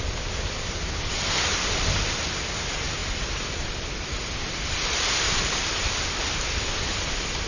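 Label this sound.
wind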